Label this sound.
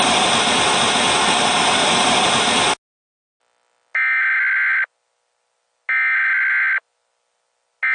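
EAS alert tones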